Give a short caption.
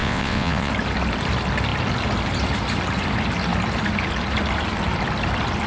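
Water of a small artificial backyard stream running steadily.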